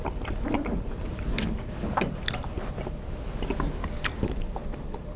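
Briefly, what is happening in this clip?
Close-miked chewing of a mouthful of Stouffer's Bowl-Fulls Southwest-style mac and cheese, with short wet mouth clicks scattered irregularly throughout.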